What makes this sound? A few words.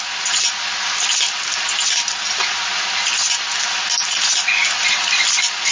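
toy dart blaster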